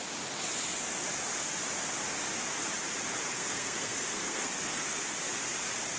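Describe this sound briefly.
Fast mountain river rushing in whitewater rapids over boulders: a loud, steady rush of water.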